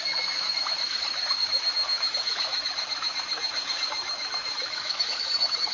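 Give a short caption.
Higurashi evening cicadas calling in a high, pulsing chorus that swells louder a few times, over a small forest stream trickling and babbling steadily.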